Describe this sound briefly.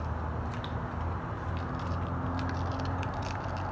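Steady low hum under a light rushing background noise.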